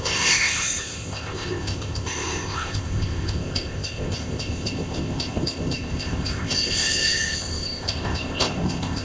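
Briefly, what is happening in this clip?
Freight train of covered hoppers and tank cars rolling slowly past a level crossing: a steady low rumble of wheels on rail with short squeals and screeches now and then, over the regular ringing of the crossing bell.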